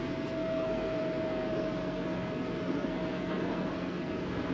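Passenger ferry underway, heard from its open upper deck: a steady rush of engine and water noise, with a steady high tone held through it and a lower hum joining about two seconds in.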